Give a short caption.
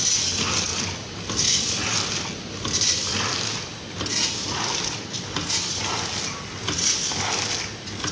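Vertical form-fill-seal packing machine running and bagging nuts.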